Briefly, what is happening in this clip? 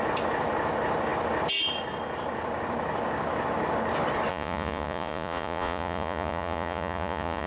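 Diesel engine of a snow-clearing motor grader running steadily.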